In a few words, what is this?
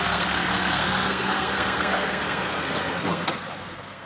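tractor engine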